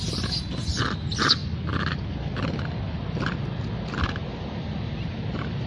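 A macaque giving short, rough grunts, about half a dozen spread over a few seconds, over a low steady background rumble.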